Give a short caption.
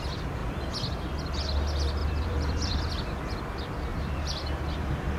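Low, steady rumble of distant jet engines.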